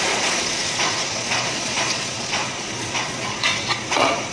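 Beaten egg frying in a hot pan of stir-fried vegetables, a low steady sizzle. Two sharp clinks come near the end as the last of the egg is emptied from a china bowl over the pan.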